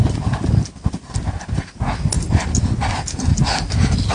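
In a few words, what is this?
horse hooves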